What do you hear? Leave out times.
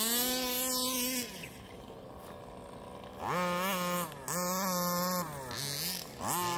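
Small two-stroke petrol engines of 1/5-scale RC Baja buggies revving hard during a race. Their pitch climbs, drops back and blips up again several times.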